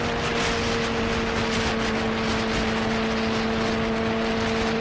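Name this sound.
motorcycle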